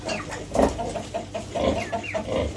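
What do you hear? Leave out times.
Piglets grunting and squealing in a continuous string of short, irregular calls as they jostle to suckle.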